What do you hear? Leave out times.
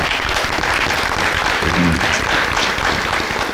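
Audience applauding: many hands clapping.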